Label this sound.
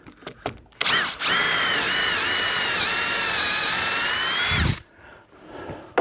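drill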